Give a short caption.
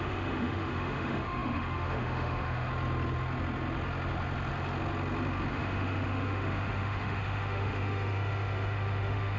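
Farm tractor's diesel engine running steadily under way, heard from the driver's seat.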